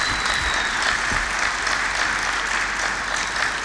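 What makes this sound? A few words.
applause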